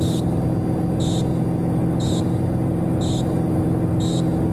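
Cessna P210's turbocharged six-cylinder engine running steadily at full takeoff power during the takeoff roll, heard from inside the cabin. A short high-pitched chirp repeats about once a second over it.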